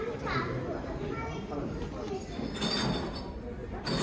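Indistinct background chatter of people, with a child's high voice rising and falling near the start.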